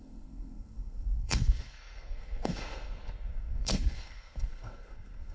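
Four shotgun shots at thrushes, spread over about four seconds, each a sharp crack with a short echoing tail.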